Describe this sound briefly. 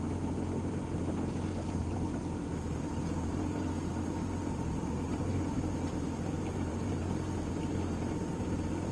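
A boat's outboard motor idling steadily, a low even hum.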